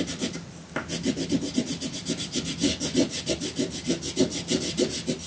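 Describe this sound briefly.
Coloured pencil shading on paper in quick back-and-forth strokes, faint and scratchy.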